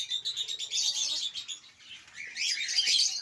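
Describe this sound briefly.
A group of sun conures calling.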